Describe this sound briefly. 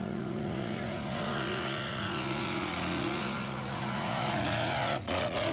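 Lifted mud truck's engine held at high revs with a steady strained note as it churns through a deep mud pit. The note dips briefly.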